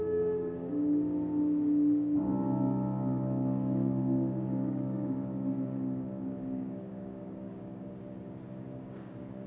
montelparo, aspettando paesaggi umani, aprile, ore, con igig - kasinsky "aspettando paesaggi umani" 29 aprile 2008, ore 17.51, con igig